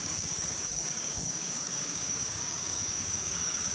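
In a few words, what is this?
cockatoo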